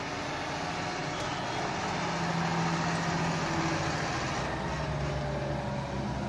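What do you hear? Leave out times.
Large tractor's diesel engine running under load as it drives over a silage clamp, its pitch shifting as it climbs and comes down the heap.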